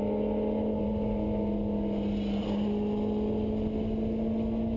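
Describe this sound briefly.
Honda S2000's four-cylinder engine through a Mugen exhaust, heard from inside the cabin while lapping at high revs under load.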